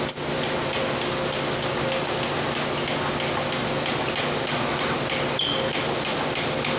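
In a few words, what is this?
milling machine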